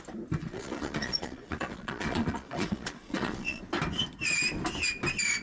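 Footsteps on a wooden dock, the boards knocking and creaking underfoot in a steady run of thuds, with a high drawn-out squeak in the last second and a half.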